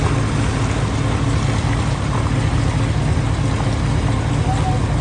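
Floodwater sloshing and washing over a flooded paved yard, over a steady low rumble.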